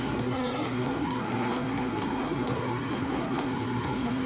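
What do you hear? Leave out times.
Kitchen timer ticking steadily and fast over a steady low hum.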